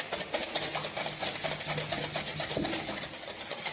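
A wire whisk beating a runny egg, butter and oil mixture in a glass bowl: a fast, even clicking of the wires against the glass, several strokes a second.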